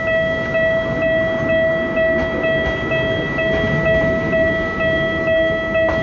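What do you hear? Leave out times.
Level crossing bell ringing in a steady, evenly repeating ding, with the low rumble of the Toyama Chiho Railway Alps Express electric train pulling out across the crossing.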